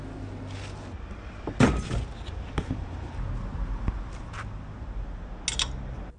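Steady low outdoor rumble of wind on the microphone or street traffic, with a handful of sharp knocks and clatters from walking and handling a bag, the loudest about one and a half seconds in. Near the end comes a metallic clatter as a hand pushes a white metal gate.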